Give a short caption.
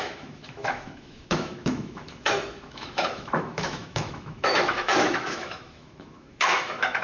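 Hands and forearms striking a Wing Chun wooden dummy.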